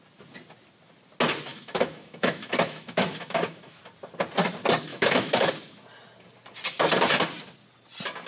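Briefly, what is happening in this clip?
Metal refrigerant tubing being pulled out of an old freezer's cabinet, knocking and rattling against the freezer's metal shelves and liner in irregular clusters of sharp knocks with short scraping stretches.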